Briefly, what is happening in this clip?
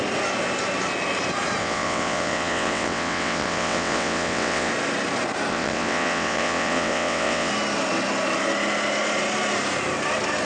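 Quad bike's V-twin engine, a CF Moto X8 820LE, heard from on board under way. The engine note rises and falls with the throttle.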